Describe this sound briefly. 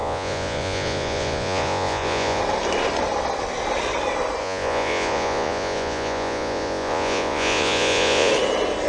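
1/14 scale hydraulic RC wheel loader and bulldozer working dirt: the whine of their motors and hydraulic pumps rises and falls, with bouts of scraping.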